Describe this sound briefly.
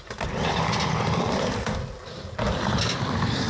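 Skateboard riding wooden ramps.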